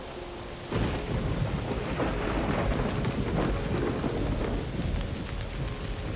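Rain falling steadily, then about a second and a half in a loud clap of thunder breaks and rolls on as a long, deep rumble that slowly dies away.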